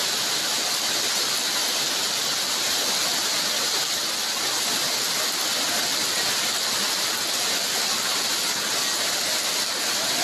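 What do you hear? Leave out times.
Heavy rain pouring down steadily, a dense, even hiss.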